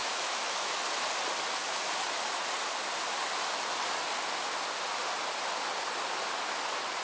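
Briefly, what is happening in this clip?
Creek water rushing steadily over rock ledges, a continuous rush of white-water noise.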